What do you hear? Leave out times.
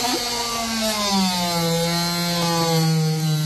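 Corded 2-amp oscillating multi-tool with a flexible scraper blade running as it strips old rubber sound deadening off a car floor. Its pitch sags and recovers over and over as the blade is pushed into the rubber.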